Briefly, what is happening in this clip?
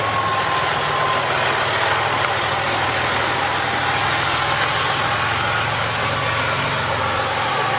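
Detroit Series 60 14-litre diesel of a Freightliner Columbia tractor truck running under way, its pitch rising and falling as it pulls around.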